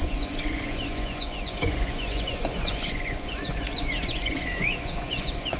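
Wild birds calling in the bush: a busy chorus of short, high, downward-slurred notes, several a second, over a low outdoor rumble.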